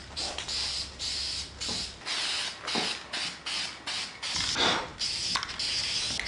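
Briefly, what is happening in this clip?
Aerosol spray-paint can spraying in many short hissing bursts and a few longer ones, laying a first coat of paint onto a bare transmission case.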